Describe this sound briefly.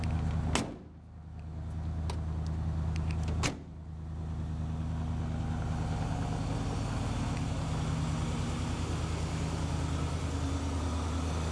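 A 1978 Dodge van's 318 V8 idling steadily, with four sharp knocks along the way.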